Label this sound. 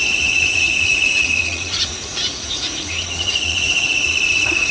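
insect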